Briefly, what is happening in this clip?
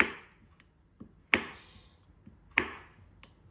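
Kitchen knife chopping a square of dark chocolate on a wooden chopping board.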